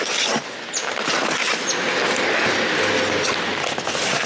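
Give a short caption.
Cardboard parts boxes and packaging being handled and shifted inside a shipping carton: rustling and scraping, with many short sharp knocks and taps.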